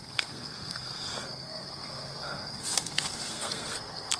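A steady, high-pitched insect chorus drones throughout, with a few sharp clicks and taps over it.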